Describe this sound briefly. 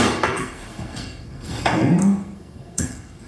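White sugar being measured out and tipped into the bowl of butter.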